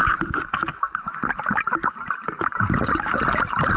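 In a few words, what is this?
underwater bubbles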